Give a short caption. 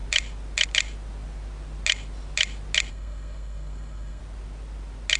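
Computer mouse button clicking: about twenty sharp single clicks in uneven runs, one for each letter picked on an on-screen keyboard.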